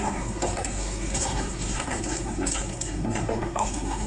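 Wooden spatula stirring beef pieces in watery curry masala inside an aluminium pressure cooker: wet sloshing and squelching, with irregular light knocks of the spatula against the pot.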